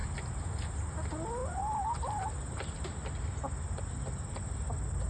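Domestic hens clucking, with one hen giving a long wavering call about one and a half seconds in, among scattered light clicks.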